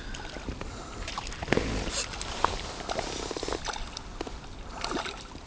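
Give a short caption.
Reservoir water lapping gently at the edge.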